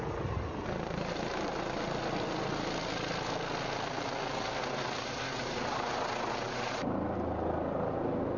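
Rescue helicopter flying overhead, its rotor and engines making a steady, dense whirring noise. About three-quarters of the way through the sound abruptly turns duller as the high end drops away.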